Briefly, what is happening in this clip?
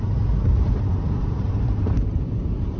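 Inside the cabin of an Alfa Romeo GT 1.9 JTDM while it drives along: the four-cylinder turbodiesel and the tyres make a steady low rumble.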